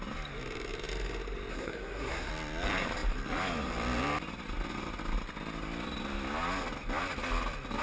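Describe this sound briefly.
Dirt bike engine, heard from the rider's own bike, revving up and down over and over as it is ridden along a rough, muddy trail, with knocks and clatter from the bike over the bumps.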